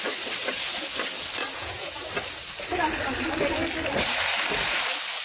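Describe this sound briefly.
Food sizzling in a hot metal wok while a metal ladle stirs it, with frequent clicks and scrapes of the ladle against the pan. The sizzle surges louder a few times as ingredients go in.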